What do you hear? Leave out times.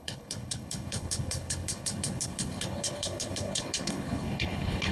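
Small hammer tapping nails through wooden handle scales onto a knife's tang, struck against an anvil block.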